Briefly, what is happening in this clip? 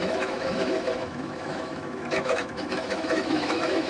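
A drill press spins a part while a flat file is held against it: a steady rasping over the motor's hum.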